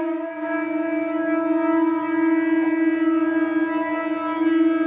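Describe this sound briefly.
Conch shell (shankha) blown in one long, steady note with many overtones, dipping slightly in loudness a couple of times without breaking off.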